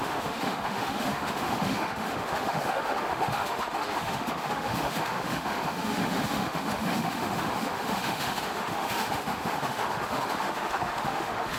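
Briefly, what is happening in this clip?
Passenger train running at speed, heard from an open carriage doorway: a steady, loud rumble and rattle of wheels on the rails.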